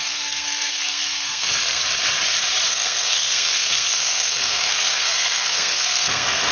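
Finely chopped onions sizzling steadily as they hit hot oil with whole spices and fry in a kadai, stirred with a wooden spatula.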